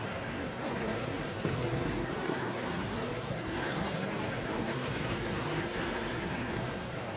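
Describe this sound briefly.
Storm surf breaking against a rocky cliff base: a continuous loud rush of churning seawater, surging each time a wave crashes in.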